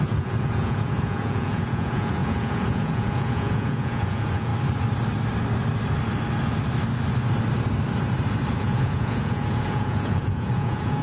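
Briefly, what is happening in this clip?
Vehicle driving steadily: constant road and engine noise that holds the same level throughout, with a faint steady whine above it.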